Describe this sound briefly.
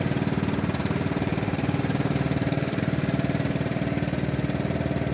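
Small engine of a fishing boat running steadily at constant speed, with an even hum.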